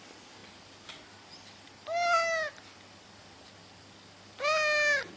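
A drowsy grey male cat, lying down, meows twice: two short meows about two and a half seconds apart, each bending slightly up and then down in pitch.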